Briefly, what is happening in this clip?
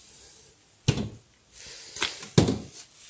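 Tilt-out shoe compartment of a small shoe cabinet being swung open and shut, giving several hollow wooden thunks and knocks.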